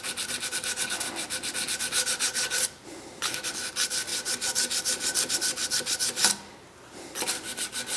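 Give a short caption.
Small hand file rubbing back and forth over the steel side of a revolver's grip frame in quick, faint, even strokes to flatten out machine tool marks.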